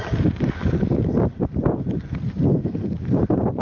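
Wind buffeting the microphone of a camera carried on a moving bicycle, a steady rumble with uneven gusts.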